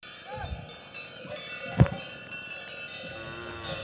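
Bells on a grazing cattle herd ringing and clinking, several overlapping tones at once, with one sharp knock about two seconds in.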